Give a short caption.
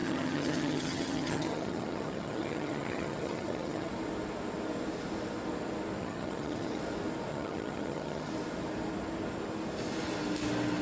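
Stick welder putting tack welds on a cracked cast iron exhaust manifold with nickel rod.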